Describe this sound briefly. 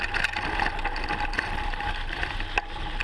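Mountain bike rolling over a loose gravel track: continuous crunch of knobbly tyres on stones and the bike rattling, with a steady low rumble of wind on the bike-mounted camera.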